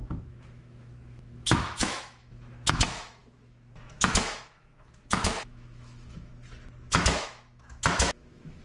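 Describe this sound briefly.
Pneumatic brad nailer firing nails into wood.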